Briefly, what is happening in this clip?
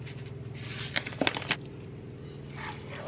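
Kitchen handling sounds as grated cheese is shaken from a plastic packet onto pasta in a glass baking dish and a utensil turns the pasta.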